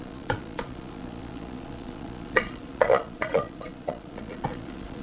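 Wooden spoon scraping and knocking against a stainless steel pot and a glass bowl while serving thick peach jam: a few scattered taps, with a busier cluster of knocks about two and a half seconds in.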